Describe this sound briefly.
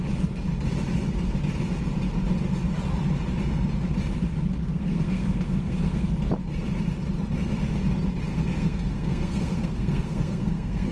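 Freight train cars rolling past: a steady, loud rumble of steel wheels on rail with occasional clicks over the rail joints.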